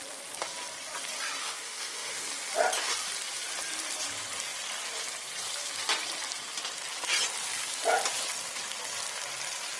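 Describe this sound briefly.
Thick onion-tomato masala gravy sizzling in a kadai as a perforated metal ladle stirs it.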